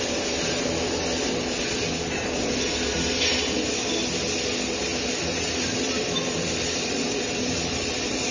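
Steady, loud hiss throughout, with a single short metal clink a little under three and a half seconds in as a metal workpiece is set against the jaws of a lathe chuck.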